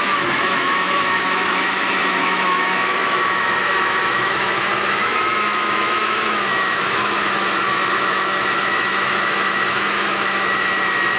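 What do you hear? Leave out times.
Countertop blender motor running steadily with a whine as it blends spinach, orange and mango into a thick green smoothie.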